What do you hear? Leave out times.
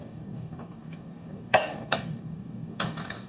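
Scissors cutting through the thin plastic of an armour shin piece as its edge is trimmed.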